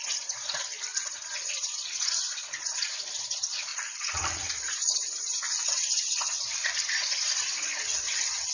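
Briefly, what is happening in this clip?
Masala-coated fish pieces frying in hot oil in a wok, a steady bubbling sizzle.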